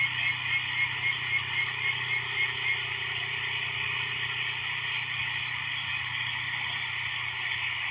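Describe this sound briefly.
An animal call repeated rapidly.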